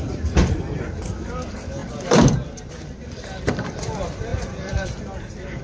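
A truck door being handled: a few light knocks and clicks, with one loud thump of a door shutting about two and a half seconds in.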